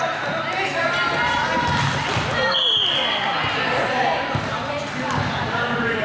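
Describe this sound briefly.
Indoor volleyball being played in a gym that echoes: voices of players and onlookers run throughout, with the thumps of the ball being served, passed and hit.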